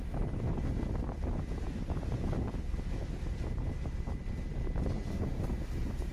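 Wind buffeting the microphone over the steady low rumble of a fishing boat under way. Frequent knocks and clatter come from crew handling fish on the deck, and a faint steady high whine runs underneath.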